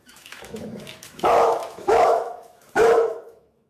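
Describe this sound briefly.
Yellow Labrador retriever barking: nine short, loud barks in three groups of three, a dog asking to be let out to go downstairs.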